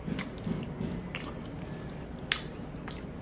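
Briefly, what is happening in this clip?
A person chewing and smacking while eating pork hock and rice by hand, with many short irregular wet clicks and crunches from mouth and fingers.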